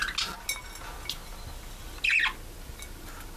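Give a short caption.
Budgerigars chirping.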